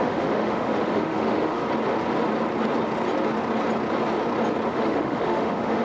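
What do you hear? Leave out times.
Continental Richard CD6M crawler bulldozer under way, heard from its seat: the diesel engine running steadily with the steel tracks clattering as it travels.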